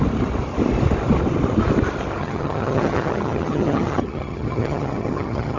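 Wind buffeting the microphone over vehicle and road noise while travelling through traffic. The noise drops abruptly about three and a half seconds in.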